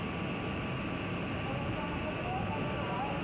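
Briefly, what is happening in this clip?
Thermal oil boiler room machinery running: a steady, loud mechanical roar with a thin high whine over it.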